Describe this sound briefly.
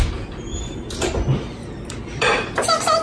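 A few sharp clinks and knocks of metal kitchenware: a metal measuring cup and spoon against a stainless steel mixing bowl.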